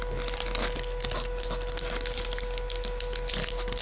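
Feastables chocolate bar wrapper crinkling and tearing as it is opened by hand: a quick, irregular run of crackles.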